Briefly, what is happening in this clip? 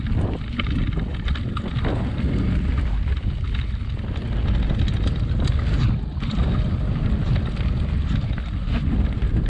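Mountain bike rolling down a dirt singletrack, wind rumbling over the camera microphone, with tyres and bike rattling and clicking over the bumps and leaves.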